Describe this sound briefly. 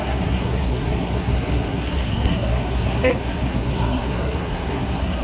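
Steady low rumble of a large ship's engines, with a few faint distant calls above it.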